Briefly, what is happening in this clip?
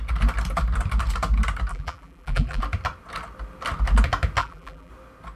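Computer keyboard typing: quick runs of keystrokes in several bursts, with short pauses between them as a terminal command is entered.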